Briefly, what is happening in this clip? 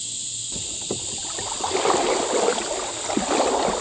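Kayak being paddled upstream.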